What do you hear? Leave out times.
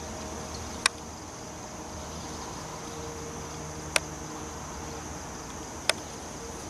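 Outdoor night ambience.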